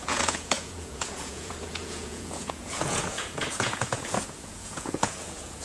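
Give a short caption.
Handling noise from a handheld camera: irregular clicks and rustles over a faint low hum.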